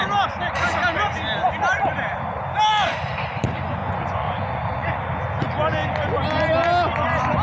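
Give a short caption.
Shouts and calls of footballers across outdoor pitches, mostly distant, with occasional thuds of a football being kicked.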